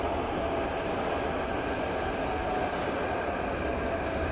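Interior running noise of a Thomson–East Coast Line MRT train, heard from inside the carriage: a steady rumble with a faint whine.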